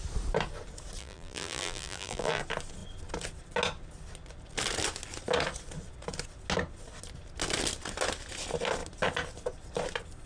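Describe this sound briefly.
Deck of tarot cards being shuffled by hand.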